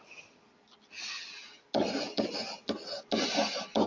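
Stylus writing strokes on a writing surface: soft scratching broken by sharp taps as the pen touches down, most of them in the second half.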